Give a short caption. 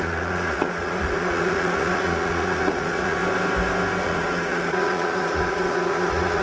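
A steady mechanical hum with several held tones, broken by a few sharp clicks and knocks.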